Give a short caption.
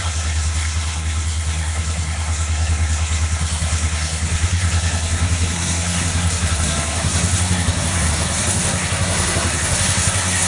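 A GM-engined Romanian class 65 diesel-electric locomotive running as it hauls a passenger train past at close range.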